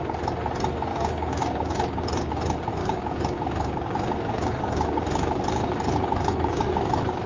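Mahindra 475 DI tractor's three-cylinder diesel engine running steadily at low speed under load while hauling a fully loaded trolley, growing slightly louder as it comes closer.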